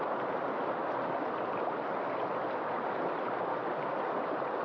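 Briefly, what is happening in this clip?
River water rushing over rocks in fast, high, muddy rapids: a steady, unbroken rush of flowing water.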